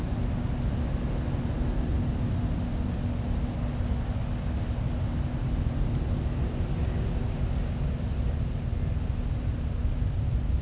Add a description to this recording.
Combine harvesting ... movement from tractors and trailers ... open lavalier mics clipped to sandwich box ...